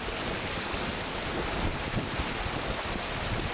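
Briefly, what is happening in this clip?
Shallow rocky stream rushing over stones in a steady wash of water noise, with wind gusting across the microphone in low, uneven rumbles.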